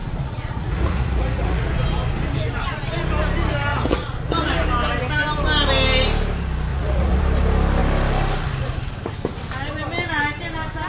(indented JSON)
{
  "title": "楊梅第二公有市場, Yangmei District - Walk in the market",
  "date": "2017-01-18 12:23:00",
  "description": "Walk in the market",
  "latitude": "24.91",
  "longitude": "121.15",
  "altitude": "179",
  "timezone": "Asia/Taipei"
}